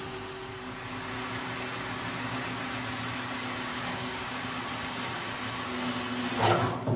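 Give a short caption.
An electric motor running steadily with a thin high whine.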